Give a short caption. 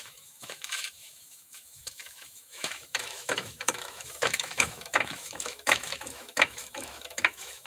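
A Pittsburgh hydraulic floor jack is being pumped by its handle to lift the front of a car.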